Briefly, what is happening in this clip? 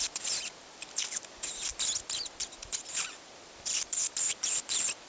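Repeated bursts of short, high-pitched squeaks, each burst a quick run of several squeaks with brief pauses between: a person imitating a mouse's squeak (the Swedish "muspip") to call in a badger.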